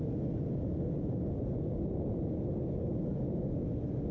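Sport motorcycle riding along a gravel road, its engine running steadily under a dense, constant low rumble.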